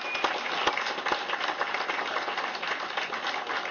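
Crowd applauding: many hands clapping at once, dense and steady.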